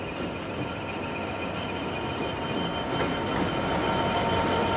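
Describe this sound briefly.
Freightliner Class 66 diesel locomotive.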